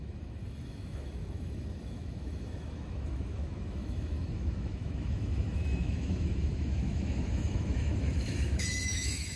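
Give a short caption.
Norfolk Southern freight train's hopper cars rolling past with a steady low rumble. Several times the wheels give brief high-pitched squeals.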